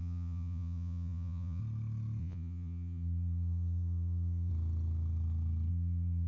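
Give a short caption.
Subwoofer in a carpeted ported box playing a hip-hop track at high volume.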